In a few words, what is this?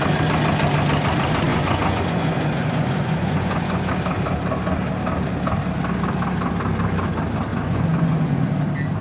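diesel engine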